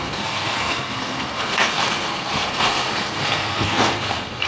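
Rummaging through a cardboard carton of groceries: rustling with a few light knocks, the sharpest about two seconds in.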